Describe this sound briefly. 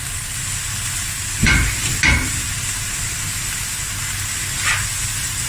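Seasoned chicken pieces sizzling faintly in a dry stainless steel frying pan, over a steady hiss. Sweet potato chunks are set down into the pan by hand.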